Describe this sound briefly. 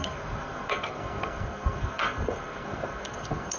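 Small sharp clicks and taps of metal parts being handled on an Aisan carburetor body and its brass jets, over a steady hiss.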